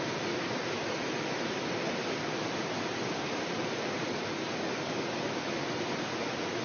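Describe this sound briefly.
Steady rushing of flowing water, an even, unbroken noise.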